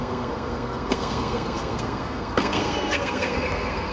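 A tennis rally on a hard court: three sharp pops of the ball being struck, about a second and a half apart, the last the loudest. Short high squeaks of shoes on the court come between the later hits, over the low hum of a quiet arena crowd.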